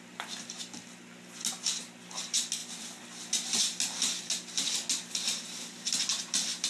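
A dog's claws clicking and scrabbling on a hardwood floor as it pulls at a tug toy. The quick, irregular clicks and scuffs start about a second in and come thickest in the second half.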